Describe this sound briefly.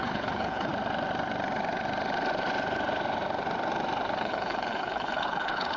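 Eurocopter AS365 N3+ Dauphin helicopter flying low and hovering.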